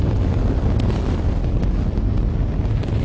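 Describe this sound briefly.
Saturn V S-IC first stage's five F-1 rocket engines firing on a static test stand: a steady, heavy low rumble with a ragged crackle over it.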